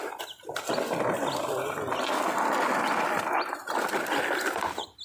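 Plastic toy excavator worked by hand in wet mud: a run of rattling, scraping clicks as its bucket digs and tips mud into a plastic toy dump truck's bed, with a few sharper knocks.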